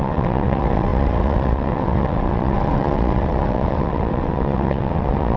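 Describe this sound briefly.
Go-kart engine running hard, heard from on board, its pitch rising and falling as the kart accelerates and slows through the corners.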